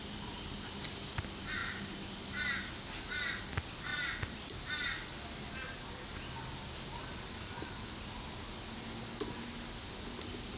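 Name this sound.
animal call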